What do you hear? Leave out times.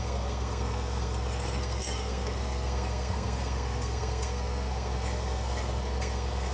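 Heavy diesel truck engines running steadily at high idle with a deep, constant hum, typical of a concrete pump truck and ready-mix truck during a pour.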